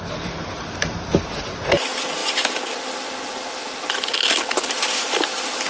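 Cardboard box and tissue paper being handled: a few light knocks of cardboard, then a brief crinkle of tissue paper about three and a half seconds in.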